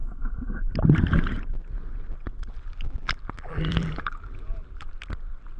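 Water churning and bubbling around a mouth-mounted GoPro as it moves underwater, with many sharp clicks and two longer rushing bursts about one and four seconds in.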